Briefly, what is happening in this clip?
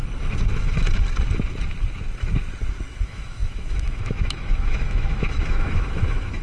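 Mountain bike descending a dirt and gravel downhill trail: steady tyre rumble and rattle of the bike, with wind on the microphone. Sharp knocks from rocks and bumps stand out.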